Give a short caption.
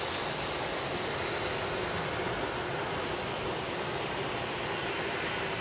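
Steady engine drone with a constant low hum, running without a break.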